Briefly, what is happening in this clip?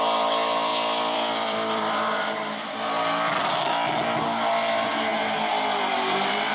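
Supercharged car engine held at high revs through a burnout, its rear tyres spinning and squealing on the pad.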